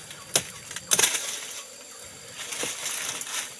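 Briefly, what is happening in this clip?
Rustling and snapping of leaves and twigs in forest undergrowth: irregular sharp clicks and cracks over a steady high hiss.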